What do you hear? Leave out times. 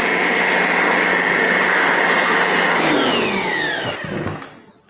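Handheld electric air blower running steadily with a high whine, blowing dust out of a table fan's opened base.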